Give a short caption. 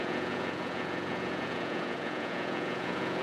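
John Deere 4066R tractor's diesel engine running under load while its Rhino Ag Rebel 72-inch rototiller churns through weedy ground.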